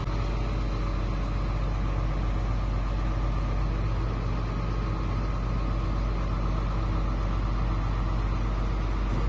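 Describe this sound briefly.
Engine of an XCMG XZ420E horizontal directional drilling rig running steadily.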